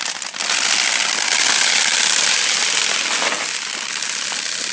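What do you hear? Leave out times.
Playing cards taped to a child's bicycle flapping against the wheel spokes as it is pedalled: a rapid clicking that runs together into a continuous motorbike-like rattle.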